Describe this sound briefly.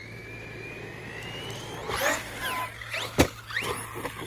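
Team Associated Rival MT8 RC monster truck's brushless motor and drivetrain whining on a 6S battery, the pitch rising and falling over and over as the truck speeds up and slows down. There are a few sharp knocks along the way.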